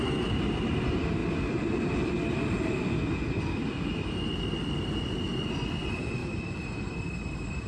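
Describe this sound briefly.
An R160 subway train pulls into an underground station and brakes along the platform.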